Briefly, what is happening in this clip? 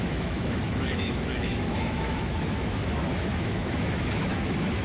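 Long metro escalator running with a steady low rumble from its machinery, heard from the moving steps.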